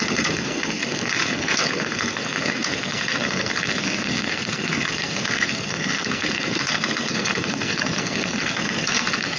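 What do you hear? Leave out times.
Bicycle tyres rolling over a gravel path: a continuous crunching crackle with small irregular clicks and rattles.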